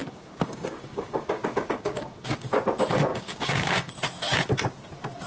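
Cordless drill driving screws through a metal folding bracket into wood in short bursts, with metallic clicks and clinks between them; the busiest run of drilling comes about two and a half to three and a half seconds in.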